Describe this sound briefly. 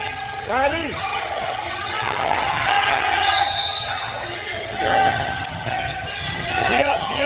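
Basketball game in a gym: the ball bouncing on the hardwood court and sneakers squeaking, mixed with voices of players and spectators echoing in the large hall.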